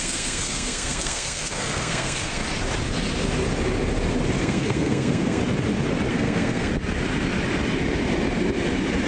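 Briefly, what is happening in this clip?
Steam locomotive and its passenger train approaching at speed, a hissing rail and steam noise that grows steadily louder.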